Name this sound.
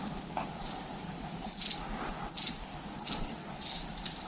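bird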